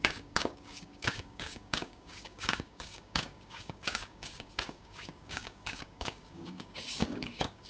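A deck of oracle cards being shuffled by hand: a quick, even run of soft card slaps, about three a second, that stops shortly before the end.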